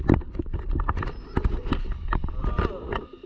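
Irregular sharp knocks and rattles from hands handling the RC car that carries the camera, with a second electric RC car driving off over rough asphalt. The knocking thins out and falls to near silence just before the end.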